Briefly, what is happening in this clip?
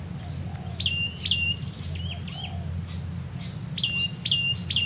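Wild birds calling: repeated short chirps, each a quick downward sweep into a brief held whistle, coming in clusters of two or three.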